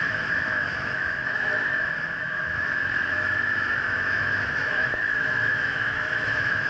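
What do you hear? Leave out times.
Dirt bike engine running and rising and falling with the throttle on a rough forest trail, heard close with a steady hiss from a rider-mounted camera.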